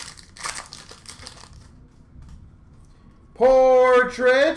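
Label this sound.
card wrapper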